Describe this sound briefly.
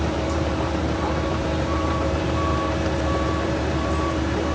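Heavy diesel machinery of a cold milling machine and an excavator running steadily.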